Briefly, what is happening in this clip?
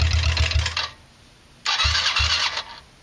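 Electric starter cranking a Yamaha Badger ATV's 80cc single-cylinder engine, freshly rebuilt with lapped valves, in three tries.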